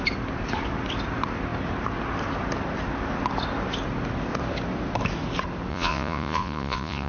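Pickleball paddles hitting a hard plastic ball during a rally: a string of sharp pops at irregular intervals, a few of them close together, over a steady low hum.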